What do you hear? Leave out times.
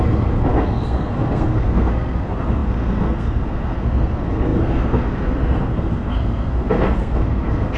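Sotetsu commuter train running at about 60–70 km/h, heard from inside the passenger car: a steady rumble of wheels on rail with scattered clicks from the track.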